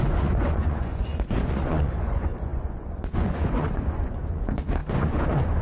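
Fireworks display fired from river barges: aerial shells bursting in deep booms one after another over a continuous low rumble.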